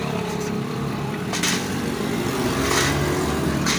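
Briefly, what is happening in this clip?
A vehicle engine running nearby.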